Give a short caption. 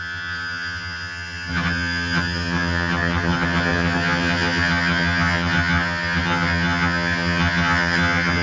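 Suzuki SV650 V-twin motorcycle being ridden, heard from a camera on the bike.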